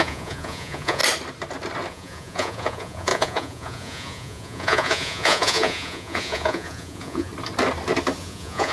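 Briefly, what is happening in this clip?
Irregular clicks, taps and rattles of hands handling the plastic parts inside an Epson L210 inkjet printer with its scanner unit lifted, with a few sharper knocks among them.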